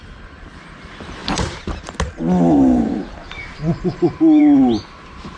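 A steel throwing knife hits a coconut on a wooden target with one sharp strike a little under one and a half seconds in, slicing through it into the wood, and a lighter click follows. Two drawn-out calls that fall in pitch come after.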